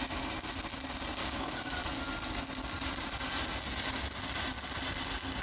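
Stick-welding arc from a mini inverter welder burning an electrode on square steel tubing, a steady continuous crackle with no breaks. The arc is holding well and burning nicely.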